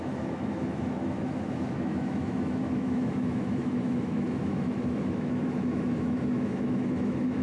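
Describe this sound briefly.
Steady drone of a 473-hp John Deere S780 combine working in wheat, heard inside the cab: the engine, threshing system and HD40R draper header running together. The machine runs at an even load throughout.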